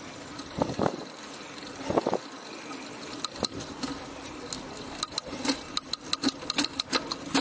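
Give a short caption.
Riding noise from a bicycle, picked up by a camera on the handlebars.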